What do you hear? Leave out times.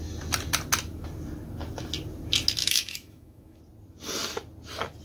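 Sharp metallic clicks and clinks of small parts and hand tools as a STIHL MS180C chainsaw's carburetor area is put back together by hand: a few separate clicks.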